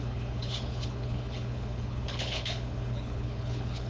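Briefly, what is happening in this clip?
A putty knife scraping and spreading setting-type joint compound onto the back of a drywall patch: soft, scattered scrapes over a steady low hum.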